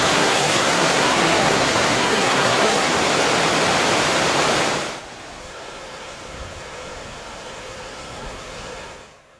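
Loud, steady rush of a mountain torrent cascading over boulders below a waterfall. About five seconds in it cuts abruptly to a quieter, more distant rush of water, which falls away to a faint hiss near the end.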